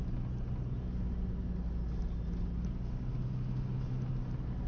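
Car driving along a highway, heard from inside the cabin: a steady low rumble of engine and road noise.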